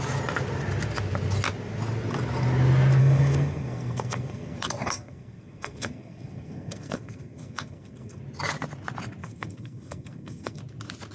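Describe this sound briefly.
Birch plywood drawer box parts being handled and fitted together on a workbench: light taps, scrapes and clicks of wood on wood.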